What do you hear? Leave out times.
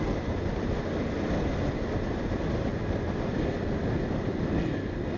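KTM enduro motorcycle engine running under way, its pitch rising and falling as the rider goes through the gears and corners, over steady wind rush on the microphone.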